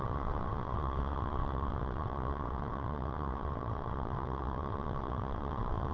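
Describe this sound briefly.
Car driving noise: low engine and tyre rumble while stopped in traffic, growing louder as the car pulls away and drives on.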